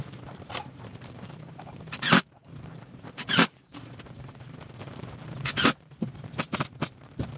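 Plywood speaker cabinet being shifted and turned on a wooden workbench: three short scrapes of wood sliding on wood, then three quick knocks about six and a half seconds in, over a low steady hum.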